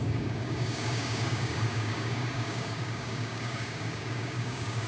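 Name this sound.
soundtrack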